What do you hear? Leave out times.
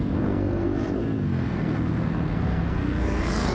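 Motocross bike engine revving hard, its pitch climbing and dropping again and again as the rider goes through the gears and backs off for corners and jumps.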